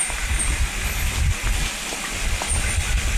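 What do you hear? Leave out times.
Mountain bike riding down a dirt forest trail, heard from a camera on the bike: low rumble and wind buffeting from the tyres and frame over rough ground.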